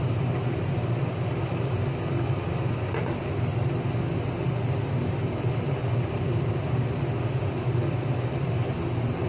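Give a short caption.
Steady low background hum with a faint hiss, unchanging throughout.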